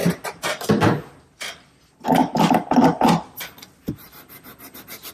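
Close rubbing and scratching of nail-art supplies being handled, in two bursts, followed by light quick ticks as a cotton pad begins wiping a metal stamping plate.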